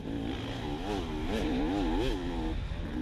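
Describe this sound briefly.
Husqvarna TE 300 two-stroke enduro motorcycle ridden hard, heard from the rider's helmet, its engine revving up and dropping back again and again through the turns. Clattering knocks from the bike over the rough dirt track run through it.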